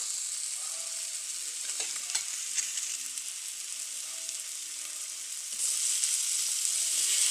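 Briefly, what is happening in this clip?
Frying sizzle in a black iron wok (kadai): a lighter sizzle of onion-masala paste.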